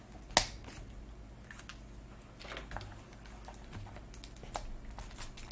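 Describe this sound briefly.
Irregular light clicks, taps and rustles of hands working at a cardboard box, picking at its seam to open it.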